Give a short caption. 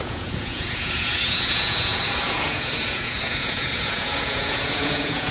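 Blade 180 QX micro quadcopter's motors spinning up on the floor: a high, buzzing whine that slowly grows louder and edges up in pitch.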